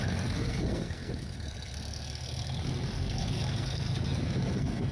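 Engines of small vintage tractors running steadily at low speed as they drive close past, a steady low engine note.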